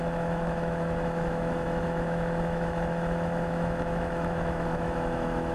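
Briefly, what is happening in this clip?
Sport motorcycle cruising at constant revs, its engine note holding one steady pitch under a continuous rush of wind and road noise.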